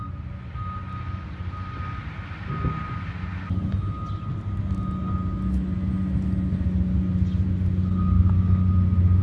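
A vehicle's reversing alarm beeping at one high pitch, about once a second, over a steady low engine hum that grows a little louder toward the end.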